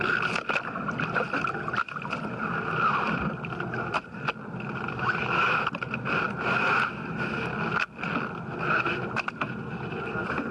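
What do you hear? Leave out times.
Small open boat at sea: steady wind and boat noise on the microphone, broken by irregular knocks and scrapes on the hull and deck as a shark is hauled aboard.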